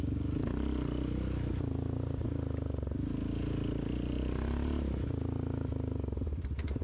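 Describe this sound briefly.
ATV engine running as it is ridden, its pitch rising and falling again and again as the throttle is opened and closed.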